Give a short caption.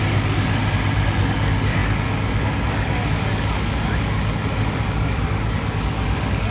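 Ford 6600 farm tractor's three-cylinder diesel engine running hard under load while dragging a weight-transfer pulling sled. It is a loud, steady drone that holds an even pitch.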